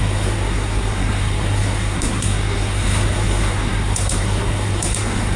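Scattered light clicks from computer input, in small clusters, over a steady low electrical hum, with a short soft low thump near the end.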